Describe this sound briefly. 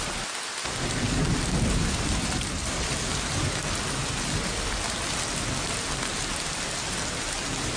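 Heavy rain falling steadily.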